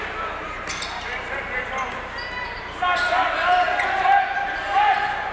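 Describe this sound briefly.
Basketball game sounds in a gym.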